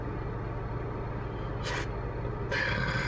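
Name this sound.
breathing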